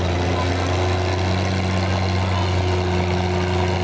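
Oliver Super 77 tractor's six-cylinder engine running steadily under load as it pulls the sled down the track, a constant low drone with no change in revs.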